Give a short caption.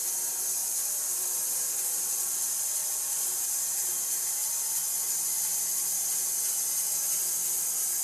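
Homemade wide-cut bandsaw mill cutting through a long silver maple log: a steady hiss from the blade in the wood, with a steady low tone from the mill's drive beneath.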